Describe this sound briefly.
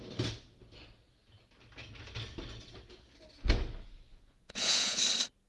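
Knocks, rustling and rubbing as the camera is grabbed and moved.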